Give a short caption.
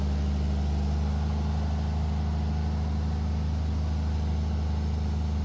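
International Harvester 826 tractor engine running just after a cold start. Its pitch shifts several times as the engine speed changes.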